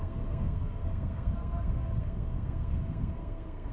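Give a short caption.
Idling car engine: a steady low rumble with a faint steady hum on top, the car standing still.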